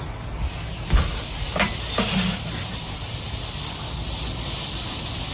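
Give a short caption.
Fuse of a World Class Mega Mini fountain firework burning with a steady hissing sizzle, with a few sharp clicks along the way.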